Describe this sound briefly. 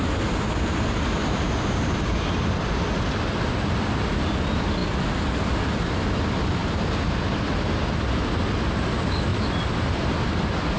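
Steady rushing of a mountain stream: an even wash of water noise with no distinct events.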